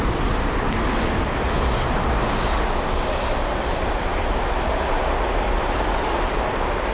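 Wind buffeting the microphone: a steady, deep rumble with hiss over it.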